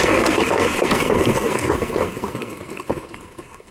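A room full of people clapping, dying away over about two and a half seconds, then a single faint click.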